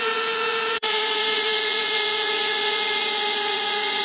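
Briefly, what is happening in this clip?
Power drill with a 2 mm bit drilling into the old camshaft oil seal, to make a hole for a screw to pull the seal out.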